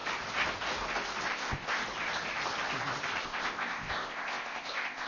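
An audience applauding: many hands clapping at an even level.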